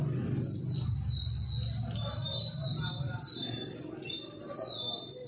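High, warbling whistled notes in a run of short gliding phrases, starting about half a second in, over a low steady hum that fades out about three and a half seconds in.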